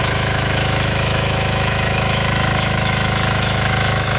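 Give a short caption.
A 10 HP walk-behind power weeder's engine running steadily under load while its centre rotary tines till the soil, a continuous rapid chugging.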